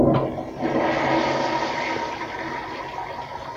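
1951 Kohler Penryn toilet flushing: the water comes in suddenly and is loudest in the first second, then rushes on steadily and slowly fades.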